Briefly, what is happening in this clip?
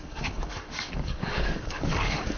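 Dogs play-fighting on a couch: panting with irregular scuffling bursts as they wrestle on the cushions.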